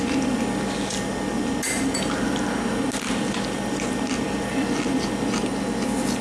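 Table knife spreading butter on a slice of crusty bread: faint scrapes and ticks of metal on crust, with a sharper clink about two seconds in.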